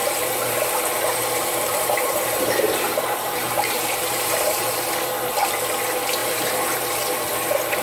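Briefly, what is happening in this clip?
Water running from a tap into a sink, with small irregular splashes as hands scoop it and rub the face to rinse off a face scrub.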